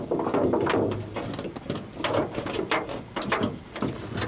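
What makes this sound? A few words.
boat hull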